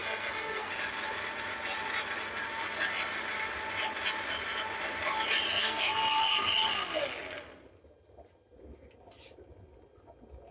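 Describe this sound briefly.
Countertop blender running, puréeing chopped green pepper, celery and leek with water.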